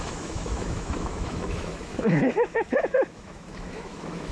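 Mountain bike descending a leaf-littered dirt trail: wind on the microphone and tyre and trail rumble make a steady rushing noise. About two seconds in, a rider's voice calls out briefly.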